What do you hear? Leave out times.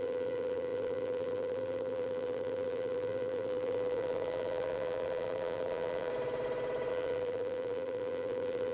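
NTS300 common rail injector test bench running, its motor and high-pressure pump giving a steady machine hum with a strong constant tone.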